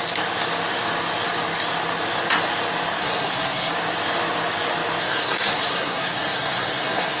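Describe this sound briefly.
A metal spoon spreading thick melted chocolate over biscuits in a metal loaf tin, giving scattered sharp clicks and taps against the biscuits and tin over a steady background hum.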